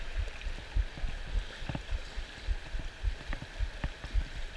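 Shallow river running over stones, a steady rush of water, with scattered low thumps on the microphone.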